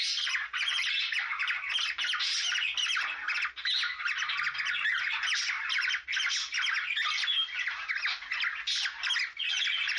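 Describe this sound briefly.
Cockatiels squawking and chattering without a break, many calls overlapping. This is breeding-season calling of the kind played to pairs to bring them into condition to mate.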